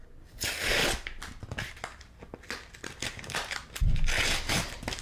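Yu-Gi-Oh booster pack wrapper being torn open and crinkled by hand, in ragged bursts of tearing and crackling with many small clicks, one about half a second in and a longer one from about three and a half seconds in. That second burst starts with a low bump.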